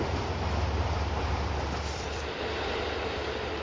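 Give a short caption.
A long container freight train's wagons rolling past on a curve, wheels clattering over the rail joints in a dense, steady rumble.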